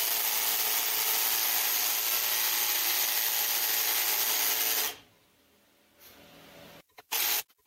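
Jigsaw running and cutting a finger-joint slot into the end of an ash board. It runs steadily for about five seconds, stops suddenly, and then gives one short burst near the end.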